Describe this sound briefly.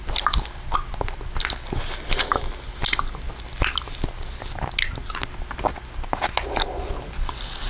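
Close-miked eating sounds: a person taking ice cream off a plastic spoon and chewing it, with many sharp wet mouth clicks and smacks and no talking.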